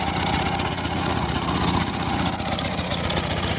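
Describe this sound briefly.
Kubota K75 hand tractor's single-cylinder diesel engine running steadily under load while its rotary tiller churns dry soil.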